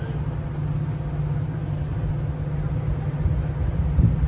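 Diesel locomotive engine running out of sight with a steady low drone, and a short louder low thump just after four seconds.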